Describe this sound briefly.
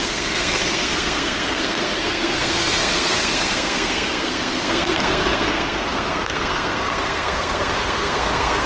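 Boeing 747-8F freighter's GEnx jet engines running, a steady rushing noise mixed with the hiss of rain.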